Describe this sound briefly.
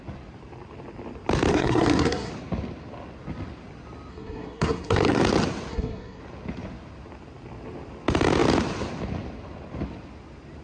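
Fireworks display.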